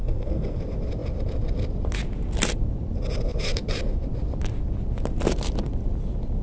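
Felt-tip highlighter rubbing across paper in two short strokes, with a few sharp clicks in between and near the end.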